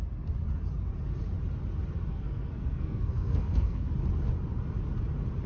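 Steady low rumble of a car travelling at speed, heard from inside the cabin: road and tyre noise with the engine underneath.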